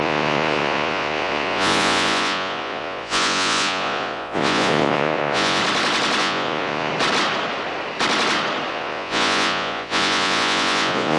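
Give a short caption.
Repeated bursts of machine-gun fire, each starting abruptly.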